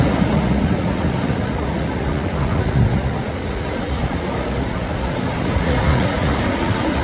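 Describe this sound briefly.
Rough sea surf breaking and washing against a rocky shore, with strong gusty wind buffeting the microphone in a low rumble that swells and falls.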